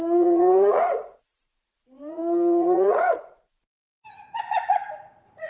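Two long whooping calls from a wild carnivore, each rising in pitch over about a second and a half. From about the middle on, a run of shorter, rougher calls follows.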